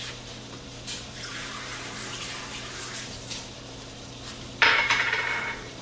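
Sesame chicken sauce simmering in a steel sauté pan over a steady low hum. About four and a half seconds in comes a loud clatter of kitchenware that rings briefly.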